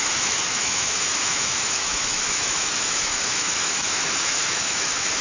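Waterfall, a thin curtain of water falling and splashing, heard from just behind and under the falling spray: a steady, even hiss strongest in the high treble.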